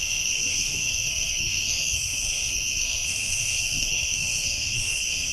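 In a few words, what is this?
cricket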